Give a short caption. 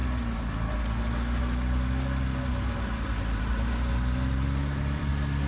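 Jeep Wrangler Rubicon's engine running at low revs under load, its pitch rising and falling with the throttle as it crawls through mud.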